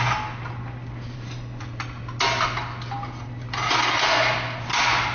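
Metal parts of a manual motorcycle tire changer clanking and knocking as its clamps are handled and set: several sharp metallic knocks with a ringing tail, the loudest around four and five seconds in. A steady low hum runs underneath.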